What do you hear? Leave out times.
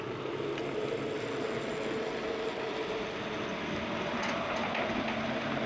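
Narrow-gauge model train, an electric locomotive pulling a panorama coach, running past on the track with a steady rumble and hum.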